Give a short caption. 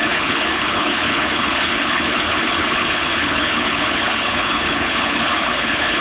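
Laser engraving machine marking a Glock pistol slide.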